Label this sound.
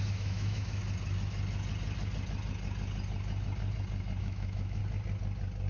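car engine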